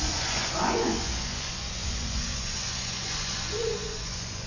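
Appam batter sizzling in a hot appam pan, a steady high hiss that cuts off sharply near the end.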